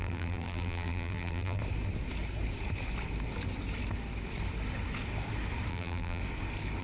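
Steady rush of the sea along the bow of a boat under way, with a low rumble of wind on the microphone and a few faint splashes.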